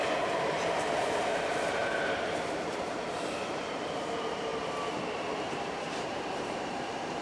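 CNR Changchun DKZ47 metro train heard from inside the car, running through the tunnel with a steady wheel-and-rail rumble. It is slowing for the next station, and the whine of its SATEE Optonix IGBT-VVVF traction inverter falls gently in pitch as the train brakes.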